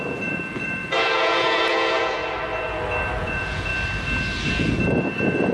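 Diesel locomotive air horn sounding one long blast, starting suddenly about half a second in and fading out around four and a half seconds in, over the rumble of an approaching loaded coal train.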